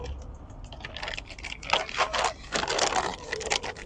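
Plastic dog-food bag crinkling and crackling as it is gripped and tugged at to open it, a quick irregular run of crackles that gets busier about two seconds in.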